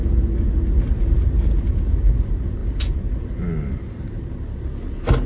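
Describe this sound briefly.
Toyota Land Cruiser Troop Carrier driving on a tar road, heard from inside the cab: a steady engine and road rumble.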